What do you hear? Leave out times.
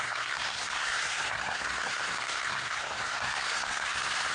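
Fish frying in hot oil in a pan, a steady sizzle dotted with sharp crackles and pops.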